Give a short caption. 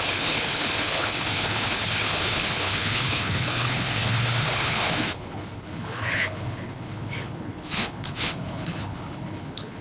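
Aerosol can of matte black spray paint hissing in long bursts as it lays down a first coat.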